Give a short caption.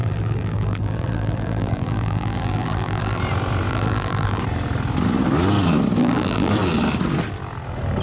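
Off-road vehicle engine running under way, its revs rising and falling several times as it is ridden.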